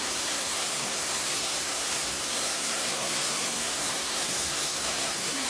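Minoo Falls, a waterfall of about 33 m, crashing into its plunge pool: a steady, unbroken rush of falling water.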